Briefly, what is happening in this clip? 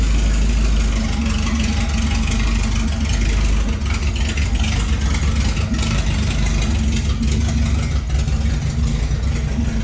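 VW Gol 'quadrado' engine running at idle just after a cold-morning start, heard from inside the cabin. The idle speed shifts a couple of times as the engine settles.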